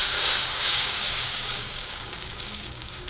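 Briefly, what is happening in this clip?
Dosa batter sizzling on a hot iron tava as a ladle spreads it outward in circles, the hiss swelling as the batter is spread.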